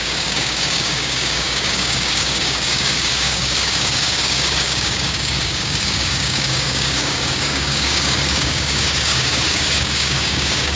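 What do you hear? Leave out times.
Heavy rain beating on a car's windshield and roof, heard from inside the cabin as a steady loud rush, with the steady low rumble of the moving car underneath.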